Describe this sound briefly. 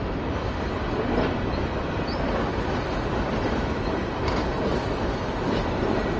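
Empty covered grain hopper cars of a freight train rolling past, a steady rumble of steel wheels on rail with clickety-clack.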